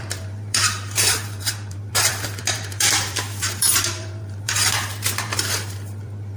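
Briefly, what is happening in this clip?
Metal kitchen tongs clicking and scraping against cookware in a run of short, irregular clatters, as a roasted chicken piece is picked up.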